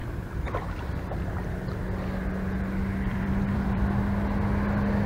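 A hooked peacock bass being fought at the surface of shallow water: water sloshing under a low rumble of wind on the microphone. A steady low hum runs from about a second in.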